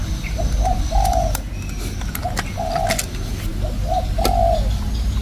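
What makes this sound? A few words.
dove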